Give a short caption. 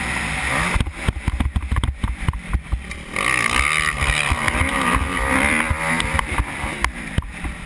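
Kawasaki KX250F four-stroke single-cylinder motocross engine revving hard under throttle, rising and falling as the bike rides the dirt track, heard from a helmet-mounted camera with heavy wind buffeting on the microphone.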